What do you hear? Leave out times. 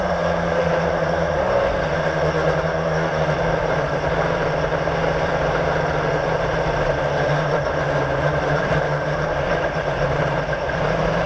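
Quadcopter's electric motors and propellers whirring steadily, heard close up from the camera mounted on the drone.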